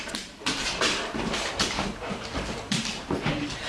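Golden retriever moving about the room, with irregular sharp knocks and clicks.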